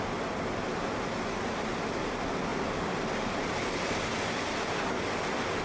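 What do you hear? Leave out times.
Tornado wind and heavy rain making a steady, loud noise that slowly grows louder as the tornado's winds and rain pick up.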